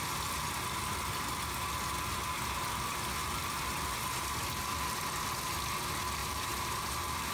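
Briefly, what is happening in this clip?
Speed Queen top-load washing machine filling: water pouring steadily into the tub beside the agitator, an even rushing sound at constant level.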